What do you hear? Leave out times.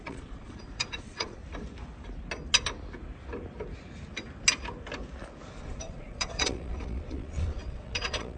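Steel ring spanner working the bolts of a tractor's front bracket: irregular metallic clicks and clinks as the wrench is fitted, turned and knocks against the bolt heads and cast iron.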